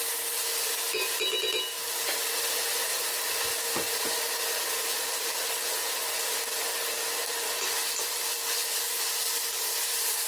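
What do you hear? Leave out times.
Diced chicken breast sizzling and frying in an enamelled cast-iron pot, stirred and scraped with a wooden spoon, with a faint steady hum under the sizzle.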